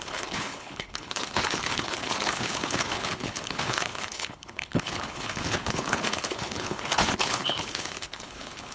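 Snack chip bags crinkling and rustling as they are handled: a dense run of crackles that keeps going, fading near the end.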